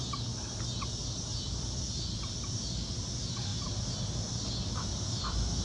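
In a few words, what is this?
insects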